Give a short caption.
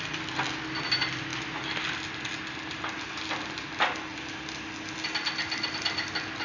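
Scattered metal knocks and short rattling runs from a tine cultivator's frame and linkage being worked by hand.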